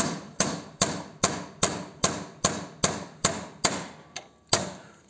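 A hammer tapping the front axle of a 2022 Honda Goldwing out through the fork, in a steady run of about a dozen sharp strikes, roughly two and a half a second, with one last tap about four and a half seconds in. Each blow drives the loosened axle a little further out of the wheel.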